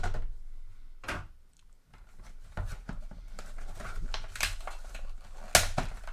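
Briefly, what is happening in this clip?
Stiff, hard plastic blister packaging crackling and rustling as it is bent and worked open by hand, with several sharp snaps.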